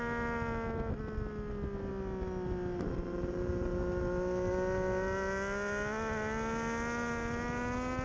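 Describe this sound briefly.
2012 Triumph Street Triple's 675 cc inline three-cylinder engine pulling hard around a race track, its pitch rising and falling through the corners.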